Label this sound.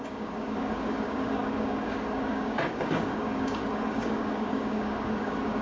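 welder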